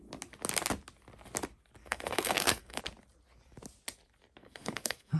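Plastic treat pouch crinkling and rustling in irregular bursts as a cat claws and bites at it, trying to get at the treats inside. The loudest crinkles come about a second in and again around two and a half seconds.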